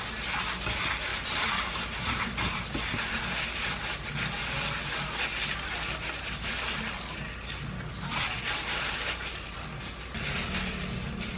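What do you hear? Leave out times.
Disposable plastic gloves crinkling and rustling as hands knead and squeeze a crumbled tofu rice-ball mixture into balls.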